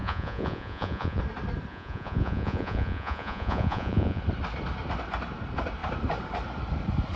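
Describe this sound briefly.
EV-E801 series 'ACCUM' battery electric train running past, its wheels clicking rapidly over the rail joints, with a faint whine that slowly falls in pitch.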